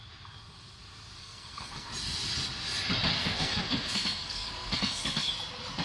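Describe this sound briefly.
A freight train hauled by an EF81 electric locomotive passing close by.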